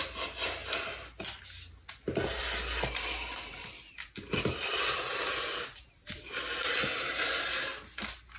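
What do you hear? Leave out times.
Rotary cutter rolling through a double layer of stretch fabric along the edges of paper pattern pieces: faint, irregular rasping cutting strokes with short pauses between them.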